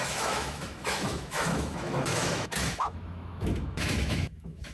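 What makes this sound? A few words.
loading ramp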